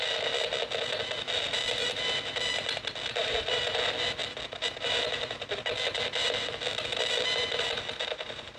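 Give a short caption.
Nanocom Coffin Edition spirit box sweeping through radio frequencies, giving a steady stream of choppy, rapidly chopped static through its small speaker.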